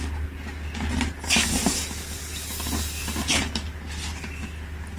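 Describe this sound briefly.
A latex balloon being blown up by mouth.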